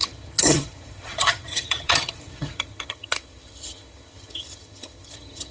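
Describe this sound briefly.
Screwdriver and pick scraping and prying packed hair and dung out of a cattle clipper head, with scattered clicks and light knocks of metal tools and plastic parts on the workbench.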